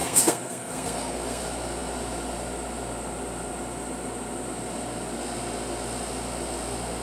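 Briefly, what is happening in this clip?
Steady drone of a commercial bakery rack oven and its exhaust hood, broken by metal clanks and knocks as the tall steel oven door is opened and the pan is loaded.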